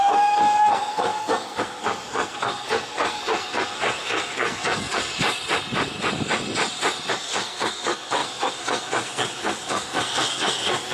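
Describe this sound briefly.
BR Standard Class 5 steam locomotive working a goods train.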